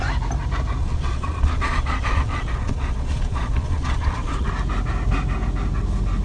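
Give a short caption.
Dogs panting inside a pickup truck's cab over a steady low vehicle rumble.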